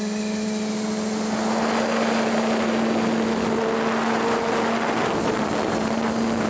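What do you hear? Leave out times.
TBS Discovery quadcopter's four brushless motors and propellers running, heard from the GoPro on board: a steady hum whose pitch shifts slightly as the throttle changes.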